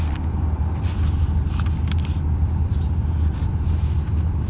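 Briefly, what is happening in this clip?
1985 Oldsmobile Delta 88 engine idling steadily after warming up, heard from inside the cabin, with the rustle and clicks of the owner's manual's pages being leafed through.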